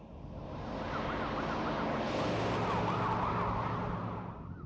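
Toyota pickup truck passing at high speed with a rapid warbling siren on its loudspeaker. Tyre and road noise swells to a peak about three seconds in and then eases, largely drowning the siren, which is the siren's pitch compared on approach and going away (Doppler effect).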